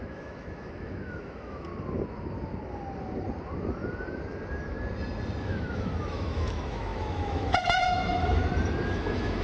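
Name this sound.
siren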